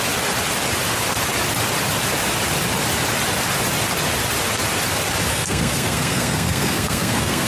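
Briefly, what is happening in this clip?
Steady rain, an even hiss with scattered drop ticks.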